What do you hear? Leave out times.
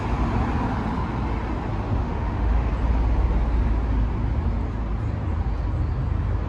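City street traffic.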